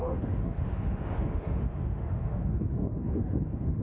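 Wind buffeting the microphone in a steady low rumble, over small sea waves washing onto a sandy shore.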